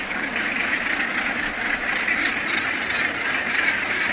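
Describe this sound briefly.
Many northern gannets calling at once from a crowded breeding colony: a dense, steady chorus with no break.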